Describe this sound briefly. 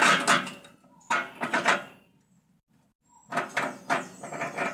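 Irregular clicks, knocks and short scrapes of a cast-iron pillow block bearing housing being handled and slid onto threaded bolts.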